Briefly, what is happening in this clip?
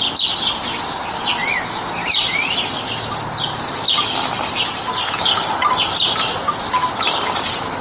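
Bamboo wind chime.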